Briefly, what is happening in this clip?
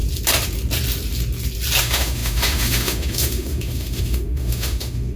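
Small gift wrapping and a little plastic bag crinkling and rustling as they are unwrapped by hand: scattered soft crackles.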